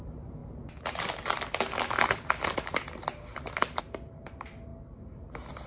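Crinkling: a dense run of crackles for about three seconds, then a few scattered clicks near the end.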